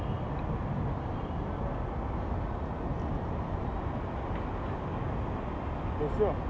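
Steady wind noise buffeting the camera microphone high on an exposed spire, a low rumbling hiss with no clear pitch. A voice is heard briefly near the end.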